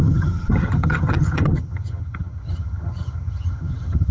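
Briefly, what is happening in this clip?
Choppy water slapping against a small fishing boat's hull, with wind on the microphone.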